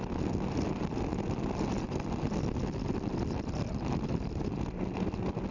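Triumph Tiger Sport 660's three-cylinder engine running steadily at highway speed, mixed with wind noise.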